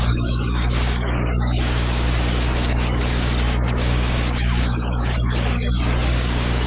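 Steady hiss with a low electrical hum underneath, unchanging throughout: background noise of the recording, with no distinct sound event.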